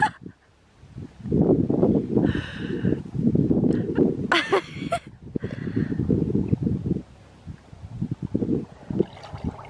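Water splashing and sloshing in a wood-fired bath as a person scoops it up with her hands and washes her face. It comes in irregular bursts starting about a second in and thins to small splashes in the last few seconds.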